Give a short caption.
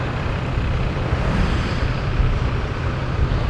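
A column of farm tractors driving past, their diesel engines running with steady traffic noise.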